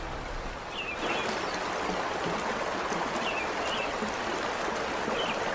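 Rushing white-water river, a steady rush that comes up about half a second in, with a few short high chirps over it.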